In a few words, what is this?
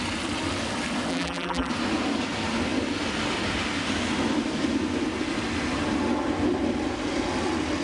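rumble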